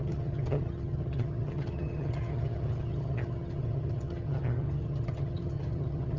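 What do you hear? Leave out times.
Fishing boat's engine running with a steady drone, with scattered light clicks and knocks from tackle and gear on deck.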